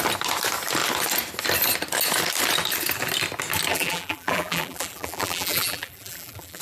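Clear plastic parts bags crinkling and rustling as a replacement kick-starter shaft and small gears are pulled out, with hard clicks and clinks of the metal parts against each other and the box. It dies down near the end.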